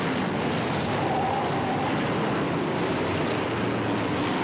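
Engines of a field of BriSCA Formula One stock cars racing round the oval, a steady blended engine noise.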